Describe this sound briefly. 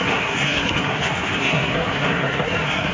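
Engine of a small motorised fishing boat (ketek) running steadily at an even pitch while trolling, with a hiss of wind and water over it.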